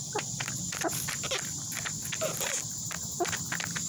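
Hens pecking pellets from a red plastic feeder: quick, irregular sharp taps of beaks striking the plastic and the feed, several a second.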